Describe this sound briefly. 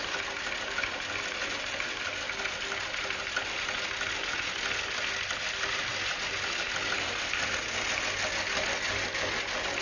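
Homemade wheat cleaning machine running.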